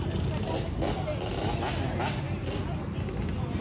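Motorcycle engines running, a steady low drone, with faint voices of people around.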